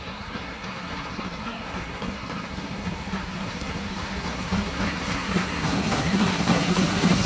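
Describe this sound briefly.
German class 52 2-10-0 steam locomotive 52 1360 working a train toward the listener under steam, its exhaust and running gear growing steadily louder as it approaches.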